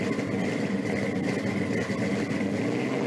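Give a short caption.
A car engine running steadily, with a thin steady whine above it.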